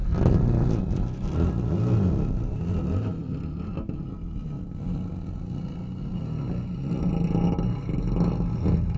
Sound effects > Objects / House appliances
Scratching the Guitar Pick along Guitar String
The sound of the guitar pick scratching along the guitar strings Recorded with Zoom Essential h1n